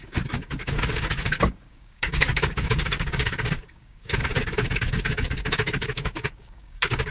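Hydraulic trolley jack being pumped to lift the front of a car: three runs of rapid clicking and scraping, each about a second and a half with short pauses between, then fainter scattered clicks near the end.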